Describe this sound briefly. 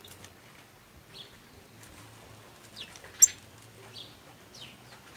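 White woodpeckers: faint scattered bird chirps and light ticks.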